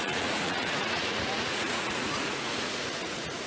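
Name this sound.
ocean surf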